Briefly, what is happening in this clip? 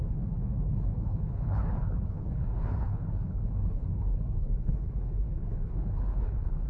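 Car driving along a road at steady speed: a continuous low rumble of engine, tyres and wind.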